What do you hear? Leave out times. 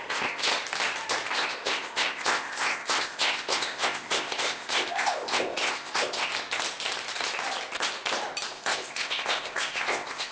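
Many hands clapping continuously, a dense patter of claps, with a few faint voices calling out now and then.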